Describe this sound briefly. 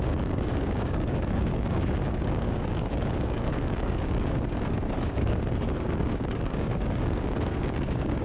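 Wind rushing over the microphone with the steady drone of a Can-Am Ryker 900's three-cylinder engine riding at road speed.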